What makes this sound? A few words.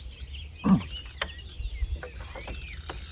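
wind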